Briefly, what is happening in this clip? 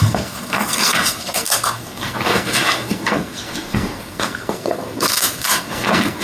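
A dog chewing a hand-fed treat, with plush toys rustling and shifting around it as it moves: a run of irregular short crunches and rustles.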